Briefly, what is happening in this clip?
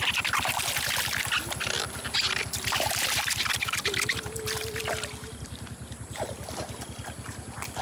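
Water splashing and sloshing as hands scoop through a shallow, flowing muddy ditch, in irregular splashes.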